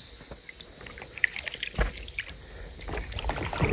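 Kayak gliding on calm water: faint drips and small splashes from the paddle, with one low knock about halfway through and louder water swishing near the end as the paddle strokes.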